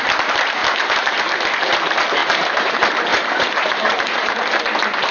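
Audience applauding: many hands clapping at once, steady and loud throughout.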